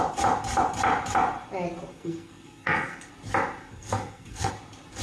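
Kitchen knife chopping onion on a wooden cutting board: quick, even cuts about four a second, a short pause about one and a half seconds in, then slower single cuts about one and a half a second.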